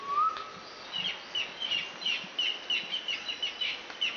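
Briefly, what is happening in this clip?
Wild birds calling: two long runs of quick, evenly spaced high chirps, with scattered shorter whistled and rising calls between them.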